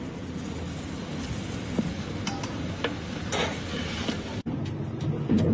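Big aluminium pot of meat stock boiling and being stirred with a long wooden-handled ladle, a steady bubbling hiss with occasional scrapes. Near the end a wooden pestle starts pounding in a stone mortar, about two or three knocks a second.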